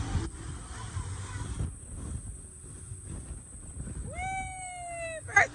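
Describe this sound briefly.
Children's high-pitched shouts and squeals at play in a splash pool, over a steady low background rumble.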